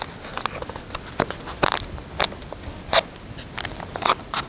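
Handling noise of a small body-worn camera being adjusted: irregular clicks, taps and rubs from fingers on the camera body right at its microphone.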